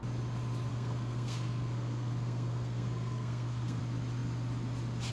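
Steady low machine hum, like a fan or motor running, that switches on suddenly just after the start, with a few faint clicks over it.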